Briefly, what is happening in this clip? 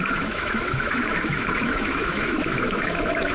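Underwater sound through a camera's waterproof housing while snorkelling: a muffled wash of water with a steady hum, and a single sharp knock late on.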